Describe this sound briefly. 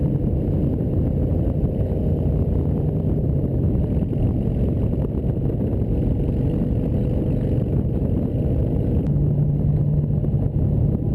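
Ford flathead V8 of a 1952 open-wheel race car running under way, heard on board with wind rushing past.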